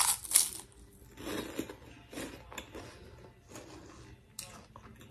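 A bite into a crunchy cheese puff, the two loudest crunches in the first half-second, followed by chewing with softer, irregular crunches.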